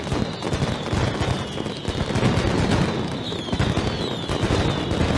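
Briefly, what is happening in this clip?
Mascletà: strings of masclet firecrackers hung on cords exploding in rapid, unbroken succession, a dense rattle of bangs, with short whistles falling in pitch over and over above it.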